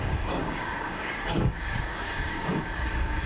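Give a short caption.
LMS Ivatt 2MT 2-6-2 tank steam locomotive starting away slowly.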